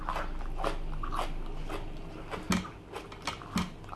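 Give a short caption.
Close-up chewing and crunching of spicy Thai mixed-seafood salad, many sharp irregular crunches as the food is bitten.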